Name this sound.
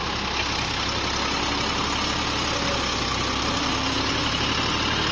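tractor engine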